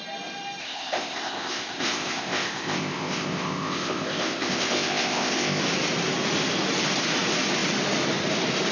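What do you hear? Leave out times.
R160B subway train with Siemens propulsion pulling out and accelerating.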